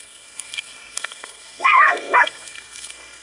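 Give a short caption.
Australian terrier yapping.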